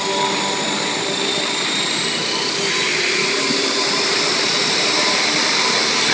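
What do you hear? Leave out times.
Align T-Rex 500 Pro electric RC helicopter, its motor and rotor whine rising in pitch as it spools up and lifts off.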